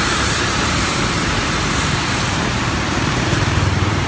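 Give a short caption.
Steady low mechanical rumble, like motor or road-traffic noise.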